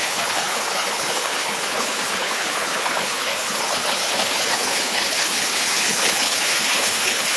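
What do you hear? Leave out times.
Shallow, rocky stream rushing over small rapids close by, a loud, steady rush of water.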